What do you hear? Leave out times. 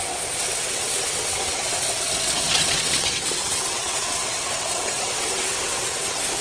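Small electric motor and plastic gear train of a Lego Technic radio-controlled vehicle whirring as it drives.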